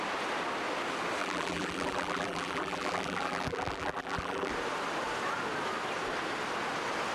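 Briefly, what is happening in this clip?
Heavy downburst rain pouring down in strong gusting wind, a steady dense rush heard from under a tent canopy.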